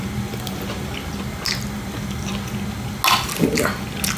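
A cooked crab leg shell being broken apart by hand: a small click, then one sharp crack about three seconds in, followed by a few fainter clicks as the shell pieces are picked apart.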